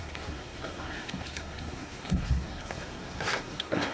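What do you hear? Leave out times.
Two people eating grilled fish and rice with their hands.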